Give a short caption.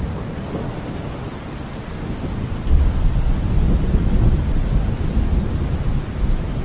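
Steady rain with low rolls of thunder.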